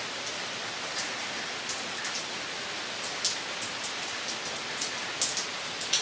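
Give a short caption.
Steady rain falling on trees and leafy undergrowth: an even hiss with frequent sharp drop hits close by.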